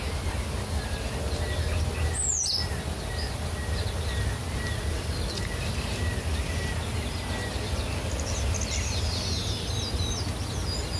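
Birds chirping over a steady low rumble of outdoor noise: one quick falling chirp about two and a half seconds in, then a run of short high chirps later on.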